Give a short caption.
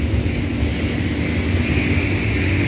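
A steady low mechanical rumble with a constant hum and a faint hiss above it.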